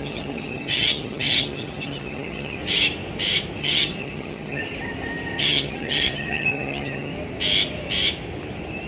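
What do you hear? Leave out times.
Long-tailed shrike (pentet) giving short calls over and over in quick runs of two to four.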